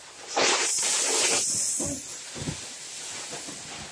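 Brown rice grains pouring from a paper sack into the steel intake hopper of a coin-operated rice mill, a loud rushing hiss of grain from about half a second in to about two seconds, then quieter rustling.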